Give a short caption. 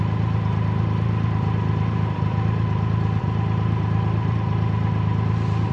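Triumph Rocket 3's inline three-cylinder engine running steadily at low revs, idling while the bike waits in traffic.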